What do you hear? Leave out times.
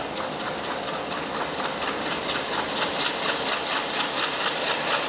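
A passenger train hauled by twin WDM3D diesel locomotives passing close by.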